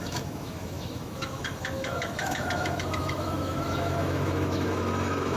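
Common mynas at a nest with nestlings: a quick run of short, dry clicking notes, about eight a second, lasting some two seconds, while a low steady hum rises and grows louder in the second half.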